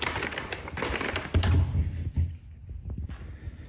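Brown packing paper rustling and crinkling as a coilover shock absorber is slid out of it, with a few light clicks and knocks from handling; it turns quieter after about two seconds.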